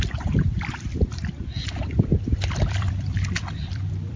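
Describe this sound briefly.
Hands and bare feet squelching and splashing in shallow muddy water among wet grass while groping for fish: a string of short wet splashes and clicks over a steady low rumble.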